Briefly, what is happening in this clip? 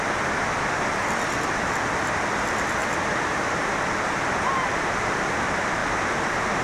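Steady rushing water, an even, unbroken noise at a constant level.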